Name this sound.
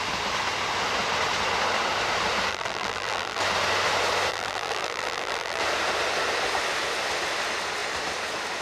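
train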